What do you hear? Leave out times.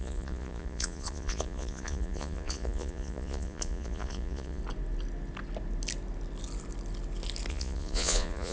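Close-up eating sounds: biting into and chewing fried, sauce-coated chicken wings.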